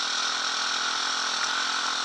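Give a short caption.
KTM 250 dirt bike's engine running steadily while riding along a gravel track, with little change in revs.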